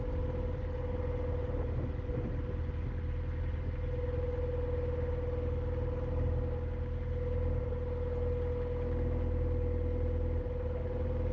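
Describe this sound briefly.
Narrowboat's diesel engine running steadily while under way.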